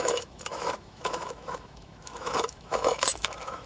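Broken glass clinking and crunching in about six irregular bursts, with short ringing notes: shards of shot bottles being disturbed.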